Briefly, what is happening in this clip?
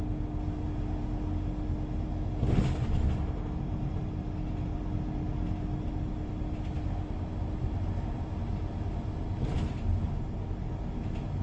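Scania K280UB city bus driving along, heard from inside the cabin: a steady engine and drivetrain drone with a constant hum.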